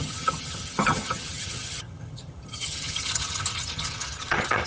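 Beaten egg white sizzling in a nonstick frying pan over low heat as it is spread into a thin sheet with tongs. A few sharp clicks come about a second in and again near the end, and the sizzle drops out briefly about two seconds in.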